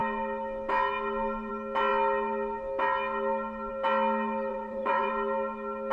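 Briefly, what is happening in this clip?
A single swinging church bell, bell 2, tuned to A-sharp (Ais1), rung on its own.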